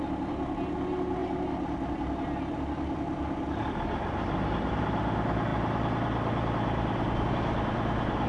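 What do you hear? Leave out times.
Diesel-hauled commuter train heard from inside an open-windowed coach.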